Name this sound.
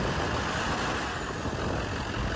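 truck engine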